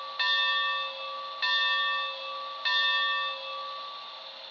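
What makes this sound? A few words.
model train sound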